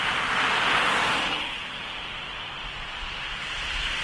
Sound effects > Vehicles
Car00057738CarMultiplePassing
automobile, car, drive, field-recording, rainy, vehicle